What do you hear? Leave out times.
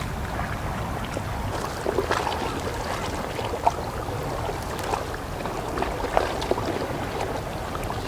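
Small waves lapping and splashing among shore ice and rocks, in soft swells that rise and fade.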